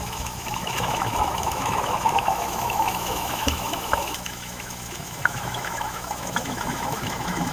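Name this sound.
scuba bubbles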